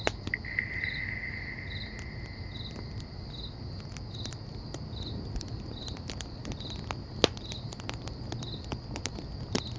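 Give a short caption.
Insects chirping, a steady high trill pulsing in an even, slow rhythm, over the irregular crackles and pops of a campfire.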